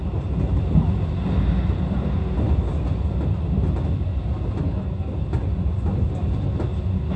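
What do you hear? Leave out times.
Seibu 101-series electric train running along the line, heard from inside the front car. It makes a steady rumble with a few sharp clicks from the wheels over the track.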